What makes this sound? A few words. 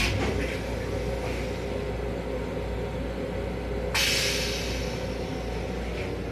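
hand dryer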